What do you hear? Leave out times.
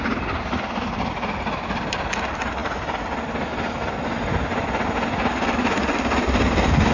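LMS Black 5 two-cylinder 4-6-0 steam locomotive running through at speed.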